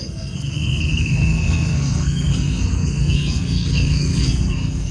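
Insects, crickets or cicadas, chirping steadily: a high, even buzz with a rapid, evenly pulsed chirp over it. A thin high call falls slowly in pitch about a second in. A low rumble swells at about the same time and is the loudest part of the sound.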